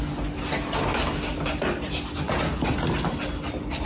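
Maltese dog panting excitedly while circling, with a few sharp taps about two and two and a half seconds in.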